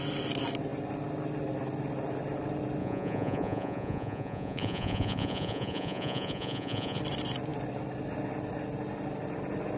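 Steady drone of a piston engine, even and unchanging in pitch, with a higher hiss that cuts in twice, near the start and again in the middle.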